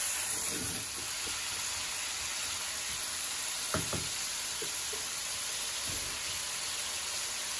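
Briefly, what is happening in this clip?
Boneless chicken pieces sizzling as they fry in hot desi ghee in a nonstick wok, stirred with a wooden spatula that knocks against the pan a few times.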